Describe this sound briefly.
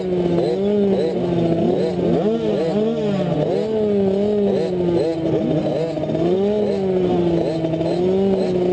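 Small 65cc two-stroke motocross bikes revving. One engine dominates.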